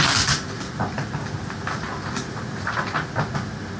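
A deck of cards being shuffled by hand: a quick flurry of card flicks in the first half-second, then light scattered card sounds.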